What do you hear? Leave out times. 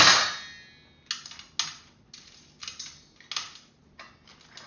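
Metal utensils clinking and scraping against each other and against a stainless steel bowl as a puppy noses through it, in irregular bursts with short pauses.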